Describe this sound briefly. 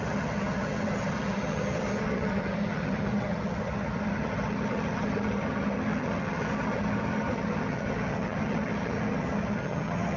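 Heavy mining machinery running together: the steady engine drone of a Hitachi EX3600 excavator, Cat 785C haul trucks and a bulldozer, with one steady engine tone that swells and dips slightly.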